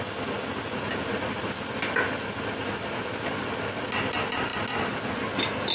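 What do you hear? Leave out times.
Plastic spoon stirring rice in a stainless steel saucepan, clicking against the pan.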